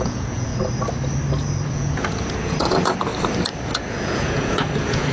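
The last of a bottle of fuel-system cleaner draining into a car's fuel filler neck, then the fuel cap being screwed back on with about five sharp clicks over two seconds.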